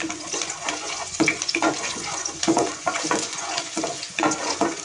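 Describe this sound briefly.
Chopped ginger and garlic sizzling in hot oil in a kadai.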